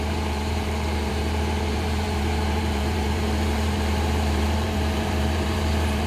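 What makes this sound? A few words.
tractor engine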